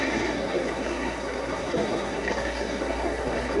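Steady background noise with a low hum in a TV production truck's control room, during a pause in the hockey play-by-play on the monitor speakers.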